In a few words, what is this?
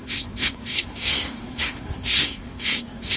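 safety razor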